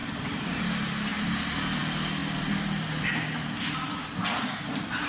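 Steady hiss with a low hum in the first half. From about three and a half seconds in come several sharp slaps and scuffs: arm-on-arm contact and footwork of two people sparring Wing Chun gor sau.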